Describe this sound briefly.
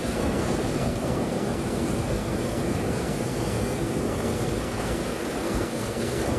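Laverda M100 AL combine harvester running steadily under load while cutting wheat: a continuous engine drone mixed with the noise of the header and threshing machinery, heard from the open operator's platform.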